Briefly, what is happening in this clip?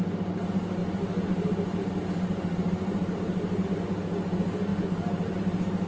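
A steady low mechanical hum with a faint hiss above it, unchanging throughout.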